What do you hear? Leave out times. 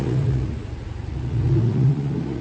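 Dodge Charger V8 exhaust being revved repeatedly with throttle blips, the engine pitch rising and falling again and again.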